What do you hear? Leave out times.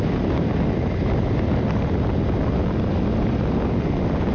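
Motorcycle cruising at a steady speed: a constant engine drone mixed with wind rushing past the fairing and microphone, with a faint steady high whine.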